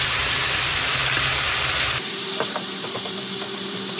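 Bamboo shoots and fiddleheads sizzling in a frying pan with a little broth, with a few light clicks of wooden chopsticks against the pan as they are stirred. The low rumble under the sizzle drops out about halfway through.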